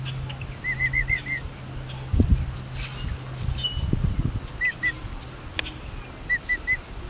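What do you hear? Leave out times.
Emu chicks peeping.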